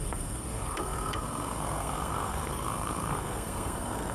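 Outdoor ambience: a steady low rumble under a constant high-pitched hiss, with a few sharp clicks about half a second in and a faint wavering sound in the middle.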